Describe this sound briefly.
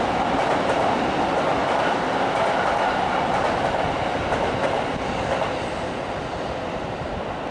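Street traffic noise.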